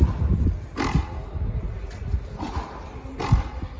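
A few sharp smacks of a frontenis ball struck by racket strings and hitting the frontón wall, the loudest about one second and three and a half seconds in, over a steady low rumble.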